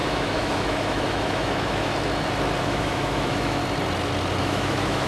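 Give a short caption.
Tractor engine running steadily at an even speed, a low drone with no change in pitch.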